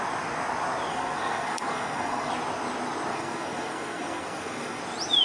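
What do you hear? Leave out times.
Northern cardinal singing: four phrases, each a quick run of five or six clear whistled notes that slide sharply downward.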